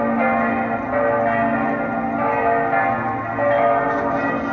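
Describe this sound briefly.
The church bells of St. Joseph's Church in Basel ringing a full peal: several bells swinging together, their strikes overlapping into one continuous, unbroken ringing.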